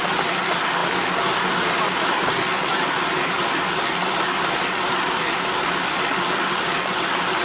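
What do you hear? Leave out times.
Steady road and wind noise of a moving vehicle, with a faint even engine hum underneath.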